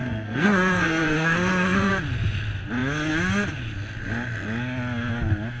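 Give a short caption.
Motocross bike engine ridden hard on a dirt track, its revs rising and falling over and over as the throttle is opened and shut.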